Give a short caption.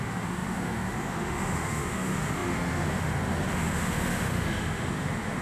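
Steady street traffic noise with a vehicle engine running close by, a low hum under the road noise.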